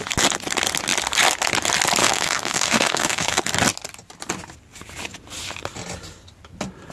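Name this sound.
card pack wrapper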